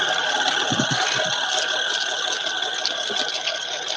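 Oral irrigator (water flosser) running steadily with its jet in the mouth.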